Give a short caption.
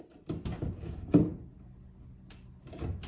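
Clicks and knocks of hands working at a breaker panel, switching a breaker on and taking up a clamp meter and its test leads.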